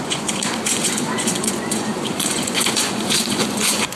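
Footsteps of several people walking over brick pavers littered with dry leaves, with irregular faint rustling and scuffing underfoot.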